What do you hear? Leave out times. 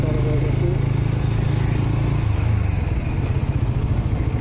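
Motorcycle engine running at low speed as the bike slows, heard from the rider's seat.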